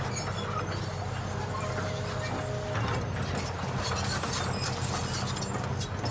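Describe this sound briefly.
Caterpillar 235 hydraulic excavator's diesel engine running steadily while the boom and bucket are worked.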